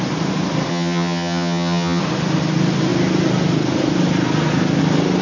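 Outdoor background noise: a low hum that grows slowly louder, under a steady thin high-pitched whine.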